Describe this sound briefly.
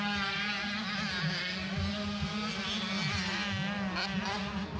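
Several motocross bikes racing on a dirt track, their engines revving up and down repeatedly as they take the jumps, over a steady low drone.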